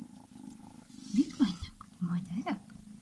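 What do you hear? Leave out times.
Gray tabby kitten purring steadily, close to the microphone.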